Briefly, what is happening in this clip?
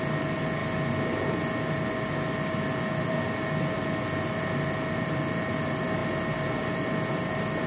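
A machine running steadily: an even hum with several steady whining tones that does not change.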